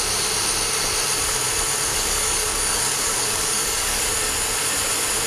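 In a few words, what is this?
friction tester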